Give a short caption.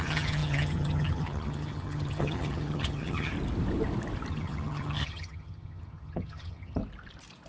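Paddle strokes from a cedar-strip canoe: water pouring and trickling off the paddle and lapping at the hull.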